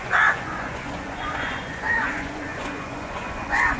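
Crows cawing: three short calls a second or two apart, the first the loudest.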